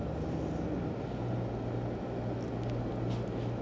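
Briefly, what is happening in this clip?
Domestic cat purring right against the microphone: a steady low rumble, with a few faint rustles of fur.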